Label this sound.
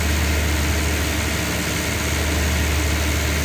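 train engine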